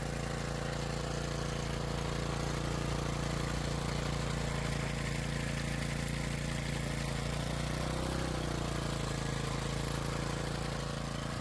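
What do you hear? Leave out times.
Pubert Nano mini tiller's small engine running steadily as its tines work through dry soil.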